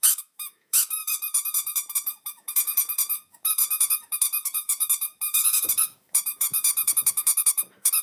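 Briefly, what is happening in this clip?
Small rubber duck squeaky toy squeezed over and over in quick runs, a high piping squeak with a fast pulsing rhythm.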